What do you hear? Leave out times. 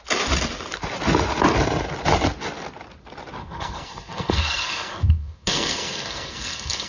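Tissue paper rustling and crinkling as it is handled and tucked into kraft-paper gift bags, in irregular spells with short quiet gaps.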